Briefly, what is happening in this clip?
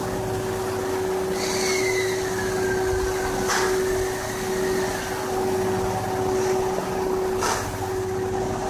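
A standing EF81 electric locomotive humming steadily from its auxiliary machinery, with a low pulsing underneath and a few faint clicks.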